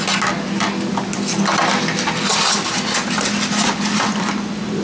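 Close-miked eating sounds: scattered small clicks and crackles from chewing seafood salad and a plastic fork picking through a foam takeout container, over a steady low hum.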